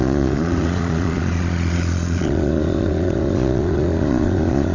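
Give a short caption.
2006 Honda CRF250R single-cylinder four-stroke dirt bike engine, heard from on board while being ridden hard around a motocross track. Its pitch keeps climbing and dropping as the rider opens and rolls off the throttle and shifts gears.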